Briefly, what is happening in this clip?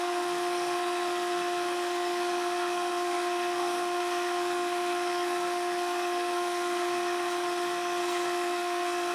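Cordless drill running at a steady speed with a constant, even-pitched whine, spinning a small permanent-magnet motor from a citrus juicer that is being driven as a generator.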